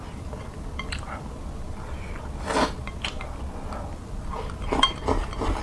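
Wooden chopsticks clicking and scraping against a ceramic bowl as the last of the rice is scraped out: scattered short clinks, with a longer scrape about two and a half seconds in.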